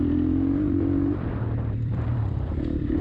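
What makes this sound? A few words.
dirt bike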